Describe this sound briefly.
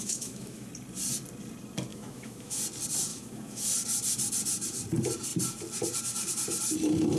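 Damp cloth rubbing over the chalk-painted surface of a watering can, washing off a water-based inkjet image transfer. The rubbing is steady and soft, with a few short louder knocks.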